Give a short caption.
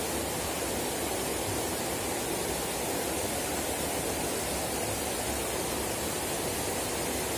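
Shallow rocky stream running steadily over stones, a continuous rushing of water with no breaks.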